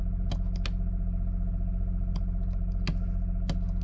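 Several sharp clicks of dash-console rocker switches being pressed, over a steady low hum from the motorhome's running generator.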